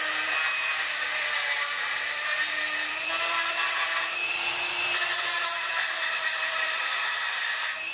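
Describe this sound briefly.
Dremel 4000 rotary tool with a porting bit running at high speed, grinding out the port of a PK80 80cc engine cylinder for port matching. Its steady whine steps up and down a little as the bit loads.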